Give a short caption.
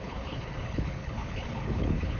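John Deere tractor's engine running, heard from inside the cab, swelling in level a few times as the front loader works a silage bale.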